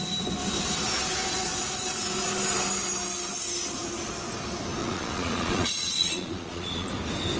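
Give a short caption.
Freight train of covered hopper cars rolling past at close range: steady rumble of steel wheels on the rails.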